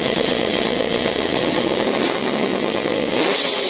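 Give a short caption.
Kawasaki 500 cc two-stroke triple with new expansion-chamber exhausts running at a steady fast idle on its first start-up with the pipes.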